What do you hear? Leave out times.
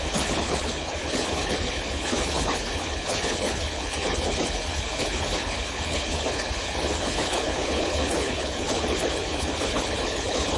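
Model electric train pulling a long string of container wagons on plastic sectional track: a steady motor hum under the rattle and light clicking of the wagon wheels over the rail joints.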